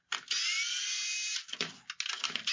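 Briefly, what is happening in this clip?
Cordless electric screwdriver backing out T20 Torx screws from a plastic headlight housing.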